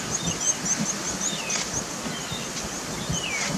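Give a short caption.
Small birds calling in the bush: a rapid series of very high short chirps with falling whistled notes among them.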